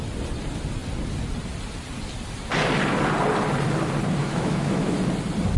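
Thunderstorm: thunder rumbling low under steady heavy rain. A little before halfway a louder hiss of rain cuts in suddenly, and near the end a deep boom of thunder comes.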